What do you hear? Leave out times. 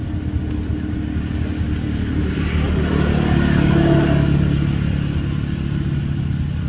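Engine of a passing motor vehicle.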